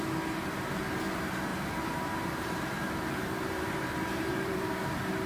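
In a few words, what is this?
extrusion line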